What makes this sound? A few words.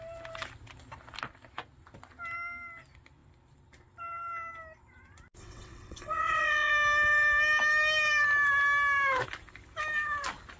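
cat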